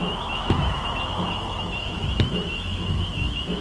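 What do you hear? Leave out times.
Night-time outdoor ambience dominated by insects chirping in a steady, rapid high-pitched trill, with a few sharp clicks and soft low knocks scattered through.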